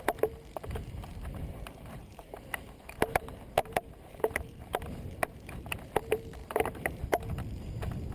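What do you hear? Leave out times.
Bicycle riding on rough pavement.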